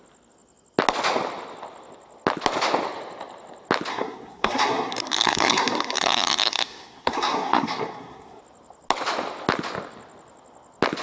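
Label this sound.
firework cake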